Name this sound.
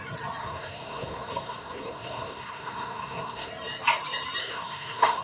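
stirring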